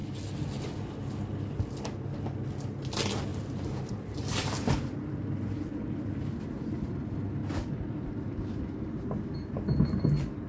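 Plastic bags rustling and goods being handled at a shop counter, with two louder rustles about two and a half and four and a half seconds in and a few small clicks and knocks, over a steady low hum.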